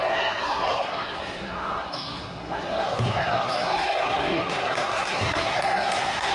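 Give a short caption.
Youth basketball game in a gym hall: a basketball bouncing on the hardwood floor amid the echoing chatter and shouts of spectators and players.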